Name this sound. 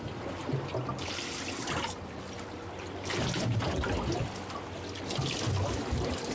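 water lapping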